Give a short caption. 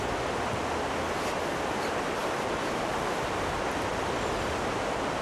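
Steady rushing of river water pouring over a weir, an even hiss-like roar that holds constant throughout, with a few faint clicks.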